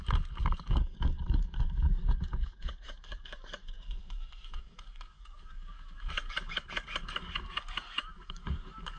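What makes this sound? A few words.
airsoft gun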